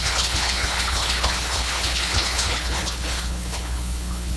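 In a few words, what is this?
clapping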